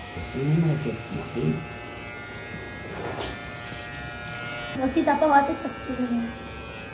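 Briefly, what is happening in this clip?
Corded electric hair clipper buzzing steadily as it cuts a baby's hair down to the scalp.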